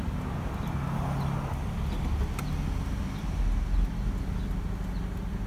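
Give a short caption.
Steady low rumble of outdoor background noise, with a few faint, short high ticks.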